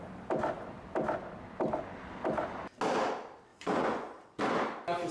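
Roof tear-off: a worker strikes and prys at wooden roof boards, with five sharp knocks on wood about every half second, then three louder, longer crashes as boards are wrenched loose and fall.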